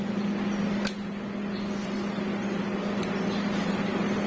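Electric meat grinder motor humming steadily on a low tone, with a sharp click about a second in and another at the end.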